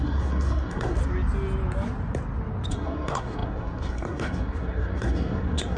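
Pickleball rally: sharp pops of paddles hitting the plastic ball back and forth, about nine hits at irregular intervals, over a steady low hum.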